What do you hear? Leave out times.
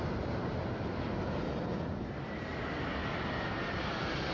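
Jet roar from Black Eagles T-50B jets flying overhead in formation, a steady loud rush.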